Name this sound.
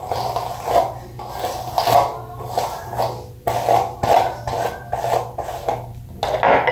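hairbrush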